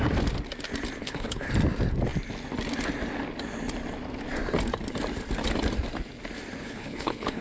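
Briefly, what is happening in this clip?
Mountain bike rolling fast down a dirt forest trail: steady tyre rolling noise with frequent knocks and rattles as the bike goes over bumps.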